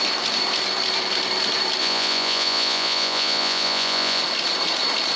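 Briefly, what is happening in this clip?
Treadmill running at speed with a steady high motor whine, over the fast patter of a small dog's paws on the moving belt.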